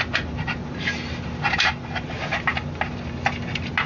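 Scattered light clicks and taps of metal kit parts handled by hand, as two black metal extrusion pieces and a slot nut are fitted together, with a sharper knock a little under two seconds in. The slot nut is catching because over-long bolts stick out into its slot.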